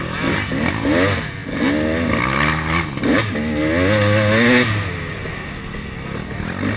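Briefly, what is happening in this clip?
KTM 250 SX two-stroke motocross engine revving up and down as the rider works the throttle and gears, heard from a helmet camera, with a couple of sudden sharp knocks.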